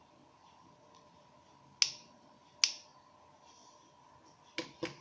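Small plastic parts of a Nikon SB-600 speedlight's flash-head assembly clicking as they are handled and fitted during a flash-tube replacement: two sharp clicks partway through, then two softer clicks near the end, over a faint steady high whine.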